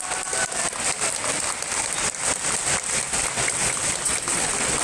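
Spectators clapping in a gymnasium after a point is awarded in a kendo match. The scattered hand claps thin out about four and a half seconds in.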